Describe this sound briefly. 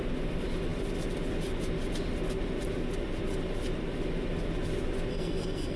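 Steady low hum inside the cabin of a stationary car, with faint scattered ticks.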